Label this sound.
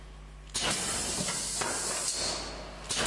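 cartoning machine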